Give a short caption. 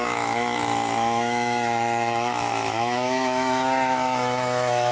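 A large two-stroke 070 chainsaw running at high speed, cutting lengthwise along a soft coconut palm log. Its pitch dips briefly and recovers several times.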